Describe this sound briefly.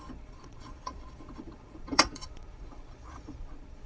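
Light metal clinks, knocks and scraping as a lathe guard is fitted and shifted on the headstock.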